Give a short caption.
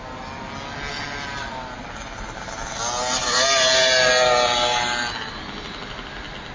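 City street traffic: steady road noise, with a car passing close.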